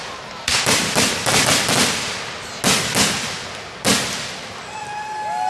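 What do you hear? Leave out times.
Aerial fireworks going off.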